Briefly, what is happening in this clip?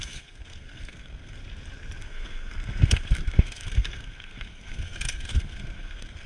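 Mountain bike ridden fast downhill on a dirt trail: steady tyre rumble and wind noise on the microphone, broken by frequent irregular knocks and rattles as the bike hits bumps.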